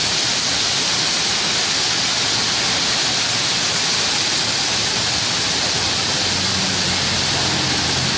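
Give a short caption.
Heavy rain pouring down steadily onto a wet street in a downpour, a loud, even hiss of water with no let-up.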